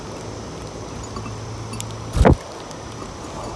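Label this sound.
knock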